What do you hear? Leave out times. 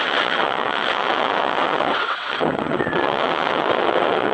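Wind buffeting the camera microphone in uneven gusts, a steady rushing noise that swells and drops back several times.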